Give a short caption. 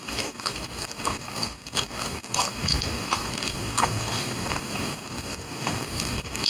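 Close-up chewing and smacking of Hubba Bubba bubble gum: irregular mouth smacks and clicks.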